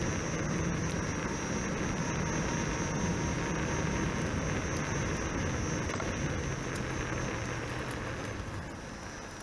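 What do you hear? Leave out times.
Steady riding noise: tyre rumble on asphalt mixed with wind on the microphone.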